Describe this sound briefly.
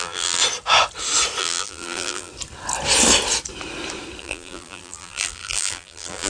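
Close-miked mukbang eating of boiled beef foot and rice by hand: wet chewing, biting and mouth smacks in irregular bursts.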